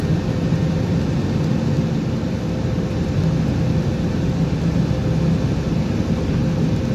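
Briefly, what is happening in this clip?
Steady cabin drone of an Airbus A320-214 climbing after takeoff, heard from inside the cabin at a seat over the wing: the CFM56 turbofans' deep rumble mixed with airflow noise, with a faint steady hum running through it.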